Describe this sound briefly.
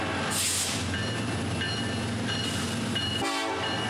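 Air horn of a BNSF SD70ACe diesel locomotive leading a coal train, sounding a series of long and short blasts as it approaches, over the steady rumble of the locomotives.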